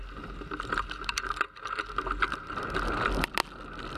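Hardtail 29er mountain bike rolling down a dirt trail: tyre noise on packed dirt with frequent sharp rattling clicks from the bike, over a low rumble.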